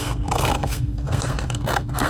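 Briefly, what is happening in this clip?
Scissors snipping through paper scraps.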